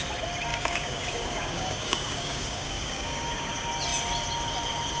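Outdoor ambience: a steady high insect drone over a low rumble, with a few short sharp clicks.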